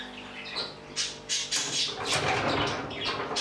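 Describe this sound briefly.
Caged pet birds calling.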